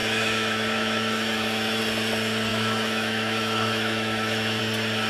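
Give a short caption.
Small petrol engine of lawn equipment running steadily at high speed.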